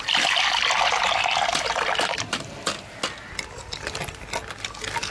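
Grape-flavoured jelly ice mixture being poured into small cups: a splashing pour for about two seconds, then light clicks and taps.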